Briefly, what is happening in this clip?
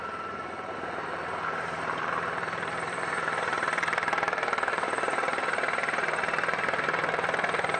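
Aérospatiale Gazelle helicopter flying low and hovering.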